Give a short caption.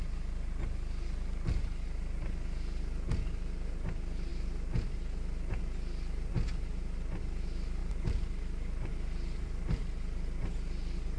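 A car driving, heard from inside: a steady engine and road rumble.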